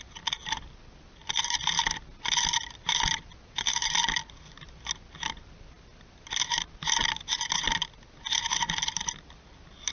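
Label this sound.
camera housing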